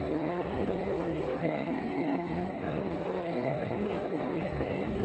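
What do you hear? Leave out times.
A small propeller aircraft's engine running steadily in flight, its pitch drifting slightly, mixed with a constant rush of wind over the wing-mounted camera.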